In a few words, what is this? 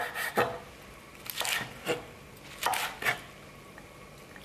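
knife chopping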